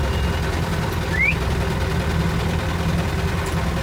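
Engine of the caged safari vehicle idling with a steady low rumble; a short rising chirp about one and a half seconds in.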